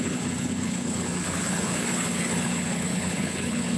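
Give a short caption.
Diesel train engine running steadily at a low, even note.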